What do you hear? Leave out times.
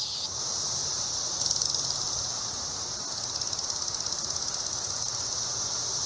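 Chorus of Brood X periodical cicadas.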